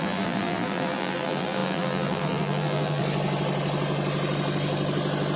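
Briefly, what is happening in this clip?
A fishing boat's inboard engine running steadily, a loud, even hum.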